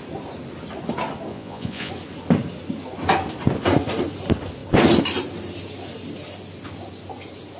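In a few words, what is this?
clatter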